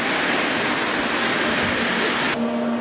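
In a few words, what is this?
machine shop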